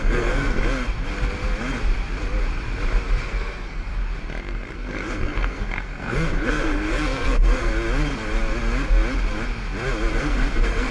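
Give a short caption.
Off-road dirt bike engine ridden hard, its pitch rising and falling again and again as the rider revs and shifts through the gears. Wind rush and knocks from the bumpy track come with it.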